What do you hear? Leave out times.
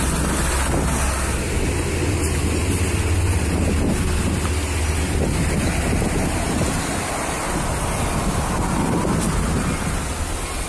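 Wind buffeting the microphone: an uneven low rumble that swells and dips throughout.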